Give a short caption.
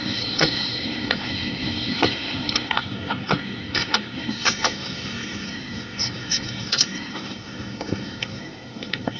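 Hand hoe chopping into grassy turf and wet soil: a run of irregular sharp strikes with scraping and rustling of grass and earth between them.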